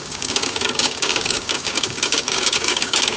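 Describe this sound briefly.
Dog cart rolling fast over asphalt, its metal frame and wheels rattling in a dense, continuous clatter of rapid clicks.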